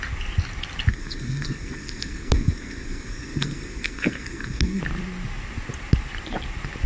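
A cat eating hungrily and fast, with soft chewing and a few sharp clicks, the loudest about two and four and a half seconds in.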